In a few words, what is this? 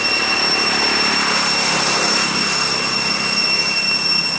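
engine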